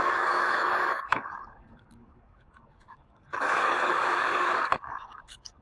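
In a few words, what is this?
hairdryer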